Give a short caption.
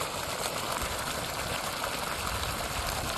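Water pouring from irrigation pipes into a plastic-lined pond: a steady rushing splash.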